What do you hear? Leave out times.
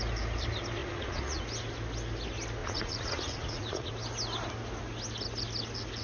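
Small birds calling with many short, repeated chirps over a steady low hum of outdoor background noise.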